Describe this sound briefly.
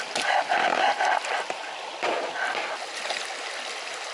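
River water rushing and gurgling past a small inflatable boat drifting through a current.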